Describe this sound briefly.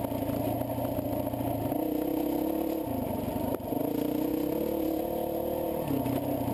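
Honda CRF450X's single-cylinder four-stroke engine running under load on a trail ride.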